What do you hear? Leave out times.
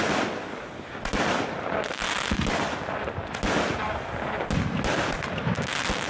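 Celtic 'Boudica' firework barrage cake firing a rapid series of shots: sharp launch and burst reports, one after another.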